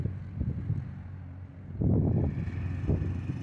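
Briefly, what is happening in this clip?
Honda gasoline push mower's engine running steadily while cutting grass.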